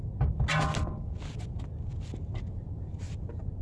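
Alloy wheel and tyre being pulled off a car's rear hub by hand: a brief pitched sound about a second in, then scattered light knocks and scrapes, with a sharper knock near the end as the wheel comes away.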